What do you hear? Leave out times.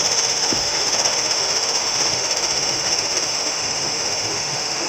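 Outdoor ambience in a coffee plantation: a steady high-pitched hiss over a softer rushing noise, slowly getting quieter.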